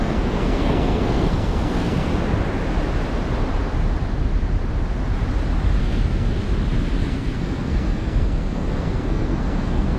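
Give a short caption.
Ocean surf washing onto a beach, with wind buffeting the microphone.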